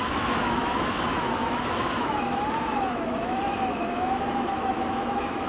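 Wind whistling through a doorway in an underground high-speed rail station, driven by an SRT train passing through at speed: one whistling tone that wavers slowly up and down, then settles and holds steady near the end, over a steady rushing rumble of air and train.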